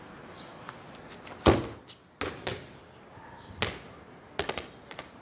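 Futsal ball being kicked and bouncing on a hard outdoor court: one loud thud a little under one and a half seconds in, then a handful of sharper knocks.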